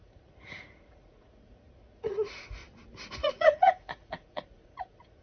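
A woman laughing: a breath about a second in, then a run of short, breathy giggles, about a dozen quick rising bursts in the second half.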